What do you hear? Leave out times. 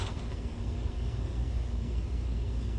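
Scattered light clicks and knocks of plastic parts as a projector's ribbon cable is reconnected and its plastic top cover is fitted.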